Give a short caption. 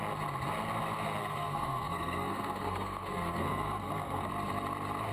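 Yamaha YFZ450 sport quad's single-cylinder four-stroke engine running under way, its revs rising and falling several times as the throttle is worked.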